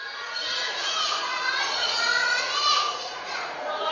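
A classroom of young children's voices, many talking and calling out at once so that their high voices overlap. It fades in over the first second.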